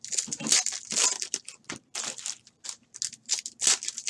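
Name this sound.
card pack wrapper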